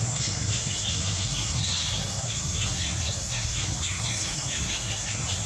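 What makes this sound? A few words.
bird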